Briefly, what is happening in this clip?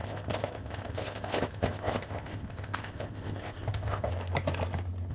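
Plastic packaging crinkling and rustling as it is handled, in irregular small rustles and clicks, over a faint steady low hum.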